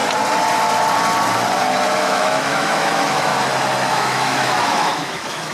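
UAZ off-roader's engine running hard under load as it churns through deep mud, its pitch wavering; it turns quieter shortly before the end.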